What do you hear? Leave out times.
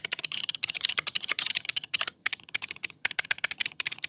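Custom tenkeyless mechanical keyboard with Gateron Luna switches and TypePlus stabilizers in a Geonworks Frog TKL case, typed on fast and continuously in a post-repair typing test.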